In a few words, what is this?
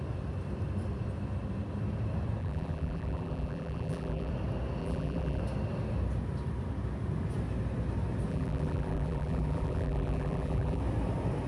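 diesel train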